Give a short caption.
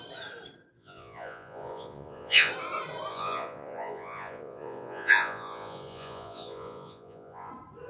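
Dogs barking and whining in a shelter kennel block, a steady jumble of dog sounds.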